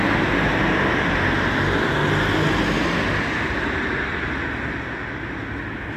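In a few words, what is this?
traffic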